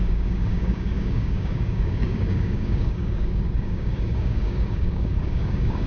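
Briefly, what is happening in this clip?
Freight cars of a grain train rolling past at speed: a loud, steady rumble of steel wheels on rail with clickety-clack.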